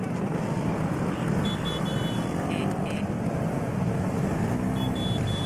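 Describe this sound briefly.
Several Vespa scooter engines running together as the scooters pull away slowly in a column.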